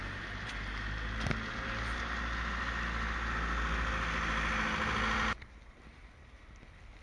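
A motor engine running steadily with a low hum, growing slightly louder, then cut off abruptly a little over four and a half seconds in, leaving a much quieter, even background hiss.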